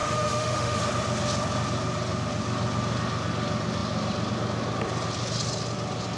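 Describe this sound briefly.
CSX diesel locomotive working as a distributed-power unit in a freight train, passing with a steady engine drone and a high whine that sinks slightly in pitch and slowly fades as it moves away.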